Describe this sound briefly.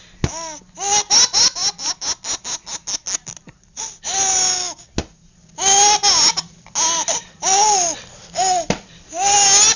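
A baby laughing in repeated fits, about twenty separate bursts of high, squealing laughs. Many fall in pitch, and some break into quick strings of rapid laughs, with short breaths between them.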